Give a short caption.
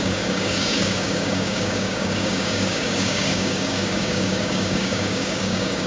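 Chicken livers sizzling in a frying pan on a gas burner, with a wooden spatula stirring and scraping the pan now and then, over a steady low hum.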